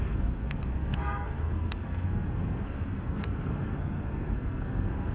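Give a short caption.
Street traffic rumbling steadily.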